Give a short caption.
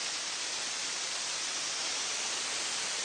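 Dry ice blaster nozzle blasting: a loud, steady hiss of compressed air and dry ice pellets striking a lacquered metal part. It is stripping grease and grime while leaving the finish intact.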